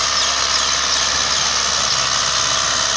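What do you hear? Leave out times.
Euro Ford 5880 tractor's diesel engine running steadily under load as it pulls a disc harrow set fully open.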